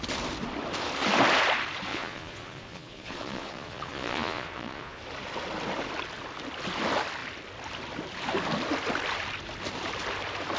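Small ocean waves washing in on the shore, each swelling and fading away, about one every two to three seconds; the first, about a second in, is the loudest.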